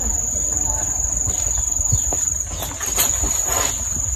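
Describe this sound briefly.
An insect singing one steady, unbroken, high-pitched tone in the garden, faint under light handling noise.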